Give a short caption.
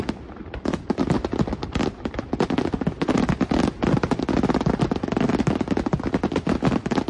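A fireworks display at full pace: aerial shells bursting in a rapid, overlapping string of bangs with crackle between them.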